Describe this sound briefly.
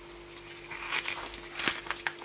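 BlenderBottle GoStak clear plastic storage containers being handled.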